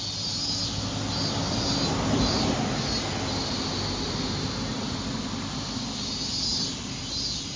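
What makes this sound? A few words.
cicada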